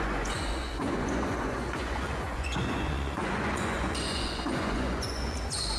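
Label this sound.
badminton play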